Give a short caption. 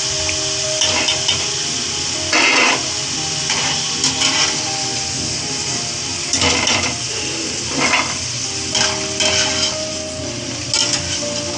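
Potato cubes sizzling in hot oil in an aluminium kadai, with a steady hiss.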